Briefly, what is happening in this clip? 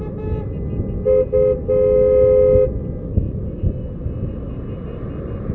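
Steady rumble of wind and road noise from a moving car.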